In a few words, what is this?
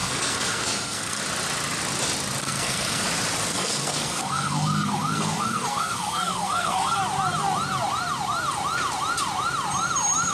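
ambulance siren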